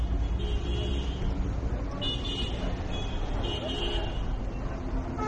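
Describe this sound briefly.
Street traffic with vehicle horns honking.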